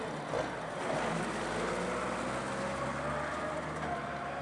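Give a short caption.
A Case IH tractor's diesel engine running under load as it drives.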